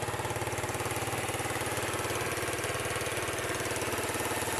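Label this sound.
motorcycle engine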